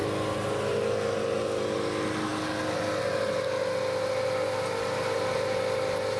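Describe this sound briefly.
Engine-driven vibrating soil screener and a mini excavator's diesel engine running together steadily.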